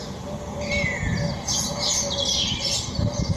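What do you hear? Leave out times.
Many small birds chirping in a dawn chorus: dense, overlapping short chirps with a few brief falling whistles, over a steady low background rumble.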